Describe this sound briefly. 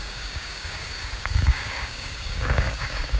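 Steady rush of the FlowRider's pumped sheet of water pouring up the ride's padded slope.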